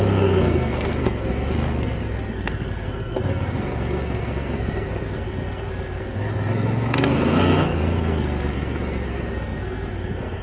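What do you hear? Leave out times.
Honda Africa Twin's parallel-twin engine under way, heard close through an engine-mounted microphone. The revs rise and fall several times as the bike accelerates and slows.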